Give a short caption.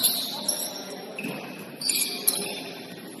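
Basketball shoes squeaking on a hardwood gym floor: several short, high squeaks as players cut and pivot, with a few sharp knocks in between.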